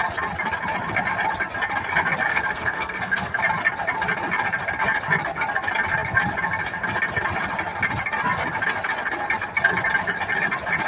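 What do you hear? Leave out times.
Vintage belt-driven stationary baler running while baling straw: a steady mechanical clatter and rattle with irregular low knocks underneath.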